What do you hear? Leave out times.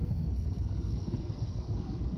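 Airliner cabin noise during the approach to landing.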